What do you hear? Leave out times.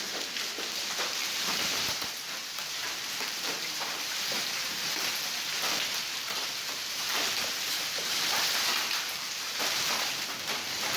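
Hailstorm: hailstones and heavy rain pelting a paved courtyard and walls, a dense, steady clatter of countless small impacts.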